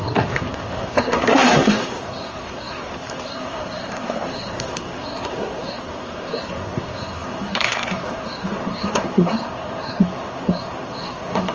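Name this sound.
plastic bag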